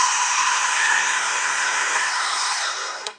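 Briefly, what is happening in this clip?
Cordless electric chainsaws (a STIGA, a Stihl MSA 220 C and a Makita among them) cutting through softwood pine logs one after another, four cuts in all. Each motor's high whine climbs as the chain spins up and wavers in pitch as it cuts through the wood, with short silent breaks between cuts.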